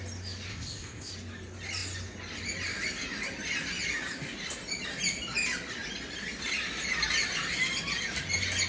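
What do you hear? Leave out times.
A dense chorus of many birds calling at once, a busy jumble of short chirps and squawks.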